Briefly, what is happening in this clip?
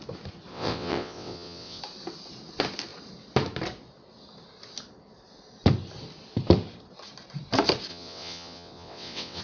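Irregular knocks, clicks and rustling from parts and the phone being handled and moved about, over a faint steady hiss.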